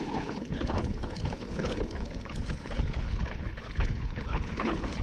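Mountain bike riding fast down a dirt woodland trail: tyres rolling over dirt and leaves and the bike rattling and knocking over bumps, with a steady low rumble of wind noise on the microphone.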